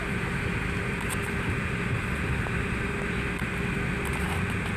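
Steady low outdoor background rumble, with a few faint clicks and one sharp click about three and a half seconds in.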